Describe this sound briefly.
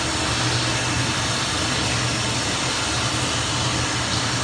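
Water running hard into a bathtub, rinsing the scrubbed tub.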